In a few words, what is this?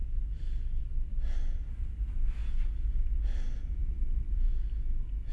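breathing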